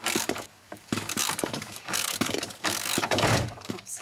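Ratchet wrench clicking in quick runs as it undoes the last nut holding a car's steering column, with a short pause about a second in.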